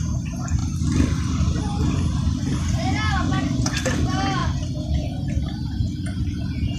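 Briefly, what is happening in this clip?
Water from a garden hose running into an aquarium, a steady low rushing with bubbling at the surface.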